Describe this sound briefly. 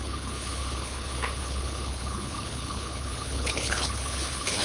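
Chopped onion sizzling as it fries in hot oil in a pan.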